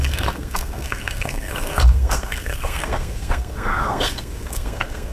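Close-miked eating: biting into and chewing a Cheetos-coated cheese ball, then a mouthful of masala Maggi noodles, with many wet mouth clicks and smacks. A low thump about one and a half seconds in is the loudest moment.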